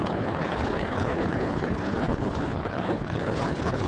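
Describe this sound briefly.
Wind rushing over an action camera's microphone while riding a bicycle, a steady loud buffeting.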